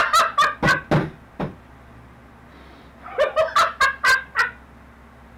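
Hearty male laughter in two loud bouts of rapid ha-ha bursts, the second starting about three seconds in.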